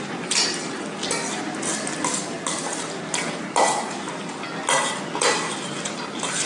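Dog eating from a stainless steel bowl, with irregular clinks and scrapes of the metal bowl. The loudest are a few sharp clinks past the middle.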